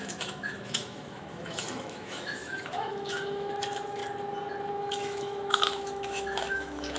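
Close, wet eating sounds: chewing, lip-smacking and small irregular clicks as rice, curry and vegetables are eaten by hand from a steel plate. Faint steady held tones run in the background from about two and a half seconds in.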